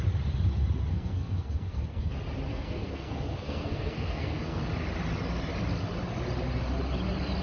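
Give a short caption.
Street traffic: cars and taxis passing on a town road.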